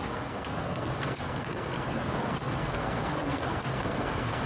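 Road traffic driving over a railway grade crossing: car engines and tyre noise swelling as vehicles pass, with scattered sharp clacks at irregular moments.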